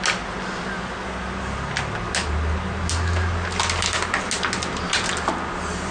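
Paper packet of semolina crinkling and crackling as it is handled and poured out onto a wooden cutting board. Scattered sharp crackles come thickest from about three and a half to five seconds in.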